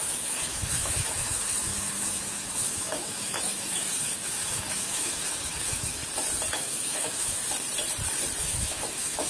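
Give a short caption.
Sliced onions sizzling steadily in hot oil in an aluminium pot, stirred with a steel spoon that now and then clicks against the pot.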